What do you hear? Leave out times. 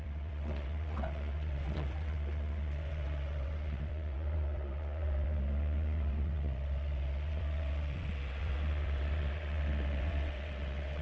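A Yanmar mini excavator's diesel engine running steadily.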